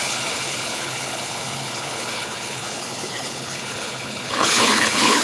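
Onion, tomato and spice masala sizzling and hissing in an aluminium pressure cooker over a gas flame as a little water is poured into it. The sizzle gets louder about four and a half seconds in.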